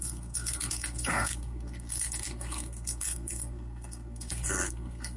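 Foil wrapper of a Pokémon trading card booster pack crinkling and crackling in the hands as it is being worked open, with quick irregular crackles and a louder rustle about a second in and again near the end.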